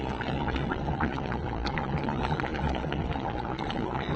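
Thick asam pedas fish curry simmering in a pan, its sauce bubbling with a steady patter of small pops.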